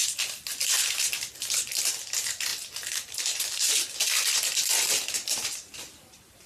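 Crinkling and tearing of a plastic trading-card pack wrapper being ripped open and handled, in repeated crackly bursts for about six seconds.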